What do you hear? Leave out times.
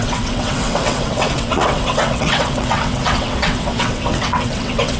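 Two pot-bellied pigs chewing and smacking on fried clams from metal bowls: a run of quick, irregular wet clicks and crunches, with a steady low hum underneath.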